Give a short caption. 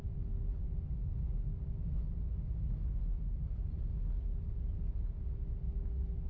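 Steady low rumble inside the cabin of an Airbus A320-family airliner as it taxis, its jet engines running and its wheels rolling.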